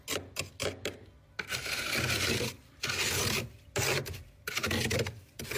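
Fingers scraping thick, powdery frost off the inside of a freezer: a quick run of short crunchy scratches, then four longer rasping strokes.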